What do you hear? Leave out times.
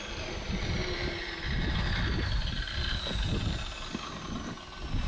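Diamond-blade cut-off saw spinning up with a rising whine.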